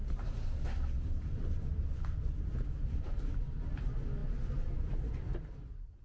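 Wind buffeting the microphone: a loud, uneven low rumble with a few light clicks, which drops away sharply about six seconds in.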